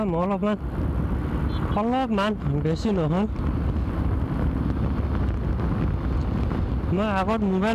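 Suzuki Gixxer motorcycle under way at cruising speed: a steady rush of wind over the microphone with the engine running underneath.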